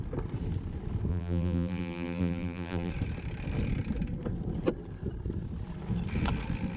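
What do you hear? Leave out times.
Hardtail mountain bike ridden on a dirt trail, heard from a frame-mounted action camera: a steady rumble of knobby tyres and frame rattle, with several short bursts of hiss as grass brushes past.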